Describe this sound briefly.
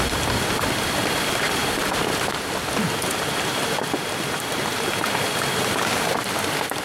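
Meat sizzling as it fries in a small metal pot over a wood fire: a steady hiss full of small pops and crackles.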